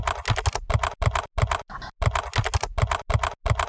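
Typing on a computer keyboard: a quick run of key clicks, several a second, with a short pause about halfway through.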